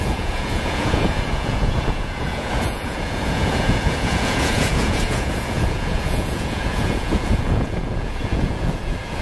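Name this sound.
freight train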